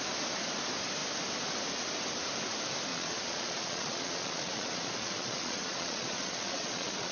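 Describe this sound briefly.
Flooded river after heavy rain, brown white water rushing over boulders and down a waterfall: a steady, even rush of water.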